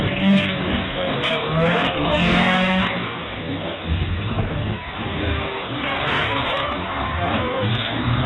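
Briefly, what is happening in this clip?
Ford Escort drift cars' engines revving hard, rising and falling again and again as the cars are thrown sideways through the corners, over a steady hiss of noise.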